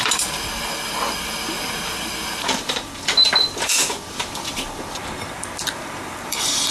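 Scattered light clicks and clatter of dishes and cutlery on a table. About three and a half seconds in, a brief high beep and a sharp click as an electric standing fan is switched on.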